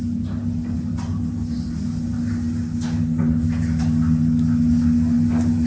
Sound effects > Other mechanisms, engines, machines
Ascending elevator, and elevator´s door opening. Can be used for any type of gate opening or something creative.
opening, door, elevator